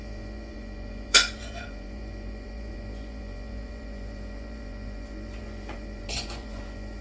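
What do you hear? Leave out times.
Metal serving spoon clinking and scraping against cooking pots and a plate as food is dished out: scattered clinks.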